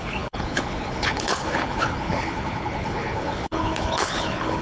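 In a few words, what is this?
cricket bat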